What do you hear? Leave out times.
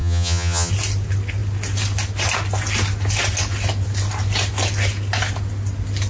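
Slime being kneaded and stretched by hand, making irregular small sticky clicks and crackling pops, over a faint steady low hum.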